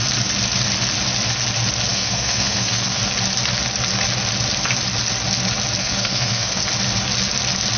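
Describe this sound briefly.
Hamburg steak patties sizzling steadily in hot fat in a frying pan, with a faint steady low hum beneath.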